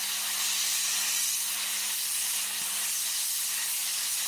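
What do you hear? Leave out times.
Hot-air plastic welding gun (GEP-2) blowing a steady hiss of hot air from its nozzle while the polyethylene barrel and filler strip are heated and fused. A steady low hum runs underneath.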